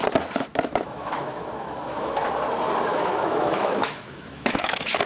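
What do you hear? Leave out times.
Skateboard wheels rolling on concrete in several loud stretches, broken by sharp cracks and slaps of the board being popped and landing.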